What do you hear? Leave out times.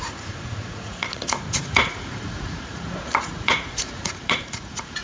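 Large kitchen knife chopping vegetables (onion) on a thick round wooden chopping board: sharp knocks of the blade on the wood in runs, some slow and some quick.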